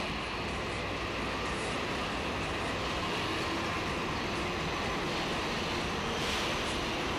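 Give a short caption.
Prague metro train (81-71M unit) pulling into the station along the platform and coming to a stop, a loud, steady rail noise from wheels and running gear.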